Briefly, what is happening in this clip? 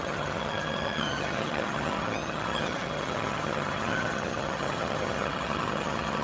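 Akerman H7MC wheeled excavator's diesel engine running with its hydraulics working as the upper structure slews round and the boom and scrap grab move.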